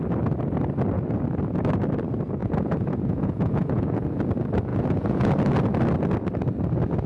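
Wind buffeting the microphone, steady and loud, with a boat engine running underneath.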